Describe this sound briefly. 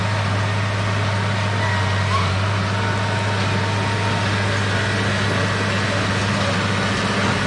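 Case IH Maxxum 125 tractor's diesel engine running steadily under load, pulling a New Holland BC5070 small square baler whose mechanism is working as it bales straw.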